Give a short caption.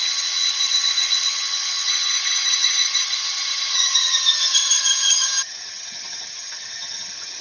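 Wood router running at high speed with a high-pitched whine while its bit cuts a rotating wooden workpiece.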